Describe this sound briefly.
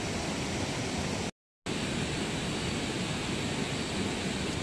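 Steady rushing of running water.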